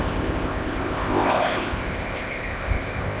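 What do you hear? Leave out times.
Road traffic driving over a railway level crossing with the barriers up.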